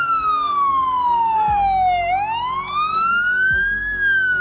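A siren wailing slowly. Its pitch falls for about two seconds, rises again to a peak near the end, then starts to fall once more.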